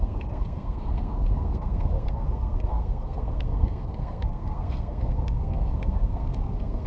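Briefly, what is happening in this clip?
Wind buffeting the microphone of a head-mounted camera high in the open air.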